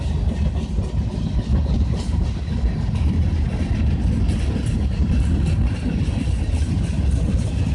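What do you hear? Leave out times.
Freight train cars (boxcars, covered hoppers and gondolas) rolling past, making a loud, steady low rumble of steel wheels on rail.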